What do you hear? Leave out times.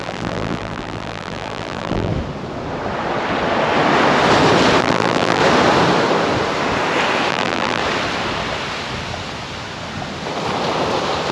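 Surf breaking and washing up a sand-and-shingle beach.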